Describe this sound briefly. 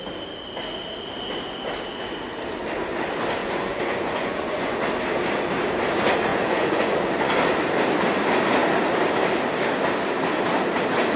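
New York City subway train running along the station platform, steel wheels clattering over the rail joints.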